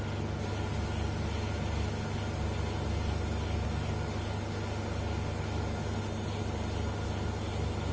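Steady low electrical hum with a hiss over it, from the high-voltage flyback transformer and NE555/MOSFET driver running a neon-argon gas discharge tube.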